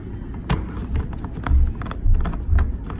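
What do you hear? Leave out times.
A hand screwdriver turning a screw into the plastic frame of a baby rocker.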